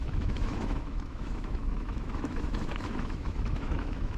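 Mountain bike rolling fast down a dirt trail: wind noise on the microphone with tyres running over stones and dry leaves, and many small clicks and rattles from the bike.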